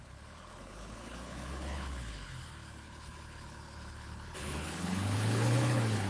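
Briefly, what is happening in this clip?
Toyota Fortuner SUV's engine pulling at low revs.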